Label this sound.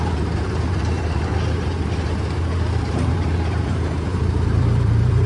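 miniature train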